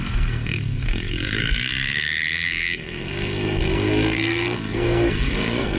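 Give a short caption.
Small dirt bike engine heard from on the bike, revving up and dropping back over and over as the rider accelerates, shifts and backs off around a dirt motocross track, with knocks and rattles from the bike over the bumps.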